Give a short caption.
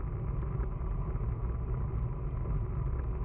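Steady wind rumble on the microphone of a moving bicycle, mixed with tyre and road noise, heaviest in the low end with a faint steady hum above it.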